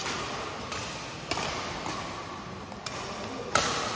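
Badminton rackets hitting the shuttlecock in a rally: about five sharp smacks, roughly a second apart, over a steady background hall noise.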